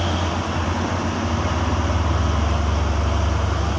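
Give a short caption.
Highway traffic: trucks and cars driving past close by, with diesel engines running and tyre noise over a steady low engine hum.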